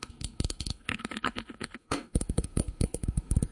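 Rapid fingernail tapping and clicking on the hard plastic cap of a Gillette shaving gel can, close to the microphone, with a short break a little over one and a half seconds in.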